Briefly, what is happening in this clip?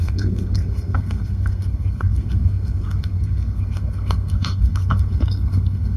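A cat licking wet food from a small cup held in a hand: faint, quick, irregular wet tongue clicks.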